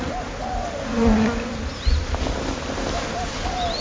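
Flies buzzing, their pitch bending as they fly about, with a few faint short high chirps.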